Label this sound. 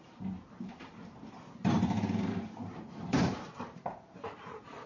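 dog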